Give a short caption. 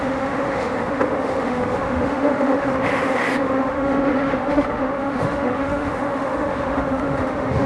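A mass of honey bees flying and buzzing in a steady, dense, loud hum around hives being worked for the honey harvest, with a few light knocks here and there.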